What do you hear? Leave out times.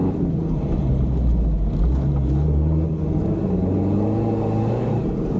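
Off-road vehicle's engine heard from on board, its pitch rising and falling again and again as the driver works the throttle along a rough track, with a few knocks from the vehicle along the way.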